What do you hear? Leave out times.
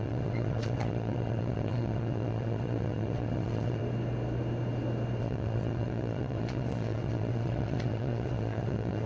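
Steady low hum and rumble inside a 100 Series Shinkansen passenger car as the train rolls slowly along the platform and comes to a stop, with a faint steady high whine and a few light clicks.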